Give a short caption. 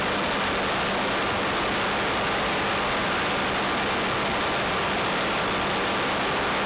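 Radio-controlled model aircraft's motor and propeller, heard from a camera on board in flight: a loud, unchanging drone with a steady hum and a steady higher whine, mixed with rushing air.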